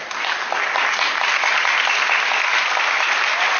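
Audience applause: many hands clapping together, building up within the first half second and then holding steady.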